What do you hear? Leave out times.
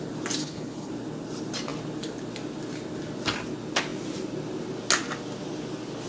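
Thick tomato meat sauce simmering in a skillet, with soft squishy pops and a handful of light clicks and taps.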